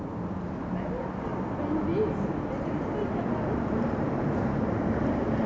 San Michele Church, Pavia, Italy - 02 - October, Sunday 8PM, dusk, 18C, small groups of people passing by
Same day as before, some hours later. Comfortable evening and nice climate to walk around. Few people passing by, some stopping and admiring the monument.
21 October, 20:10